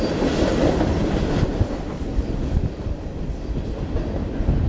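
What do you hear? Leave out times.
Freight train of tank cars and open gondola cars rolling past: a steady rumble of steel wheels on the rails.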